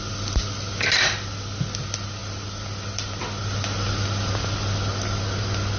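Mustard and fennel seeds frying gently in sesame oil in a clay pot: a faint steady hiss with scattered small ticks of popping seeds. There is a sharp click and a short rustle about a second in.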